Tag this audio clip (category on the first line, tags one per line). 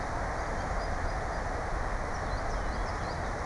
Soundscapes > Nature
raspberry-pi
alice-holt-forest
nature
phenological-recording
natural-soundscape
meadow
field-recording
soundscape